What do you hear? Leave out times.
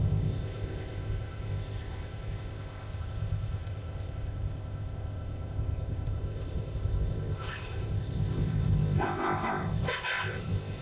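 Road traffic rumbling steadily, with a few short vehicle horn toots.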